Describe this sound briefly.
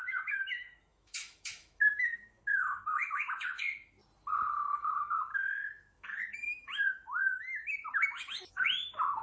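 White-rumped shama (murai batu) singing prolifically: a long, varied run of quick whistled and chattering phrases.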